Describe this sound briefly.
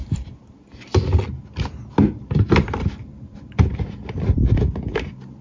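Hard plastic parts of a Bodum burr coffee grinder being handled and fitted together: irregular clicks and knocks, a few sharper than the rest, as the clear bean hopper is set on the body and lifted off again.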